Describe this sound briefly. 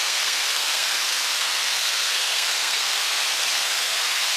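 Steady, even rush of river whitewater at a falls, a continuous hiss with no breaks or changes.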